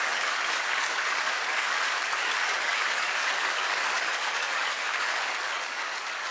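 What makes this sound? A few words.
audience applause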